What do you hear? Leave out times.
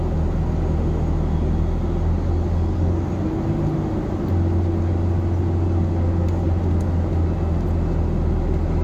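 Loud, steady jet aircraft noise.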